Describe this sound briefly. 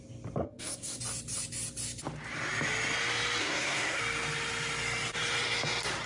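Aerosol spray-paint can spraying black paint onto a plastic mirror cap in rapid short hissing bursts, in two spells.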